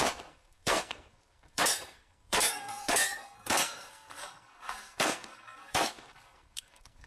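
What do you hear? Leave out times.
Pistol shots fired during a practical shooting stage: about ten sharp reports at an uneven pace.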